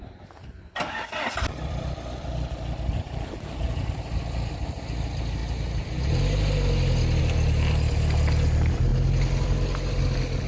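Peugeot 405 sedan's engine starting with a short burst about a second in, then running with a low rumble. About six seconds in it revs up and holds a louder, steady, higher pitch.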